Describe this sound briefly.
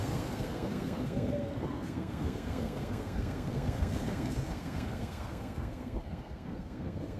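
Large Westship motor yacht cruising past through choppy water: a steady low rumble with the rush of its bow wave and wake, and wind buffeting the microphone.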